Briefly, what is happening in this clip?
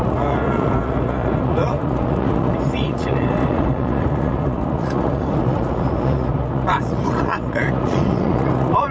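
Steady road and engine noise inside a car cruising on a highway: an even low hum.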